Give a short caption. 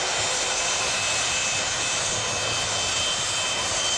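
Boeing 757-200 jet engines running steadily as the airliner rolls along the runway: a loud, even rushing noise with a faint high whine through it.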